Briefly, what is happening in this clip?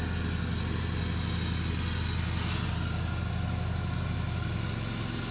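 A steady low motor drone.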